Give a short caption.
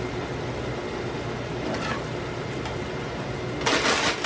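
Diced beef sizzling and crackling in a frying pan on high heat, with irregular pan and utensil clatter over a steady low background hum.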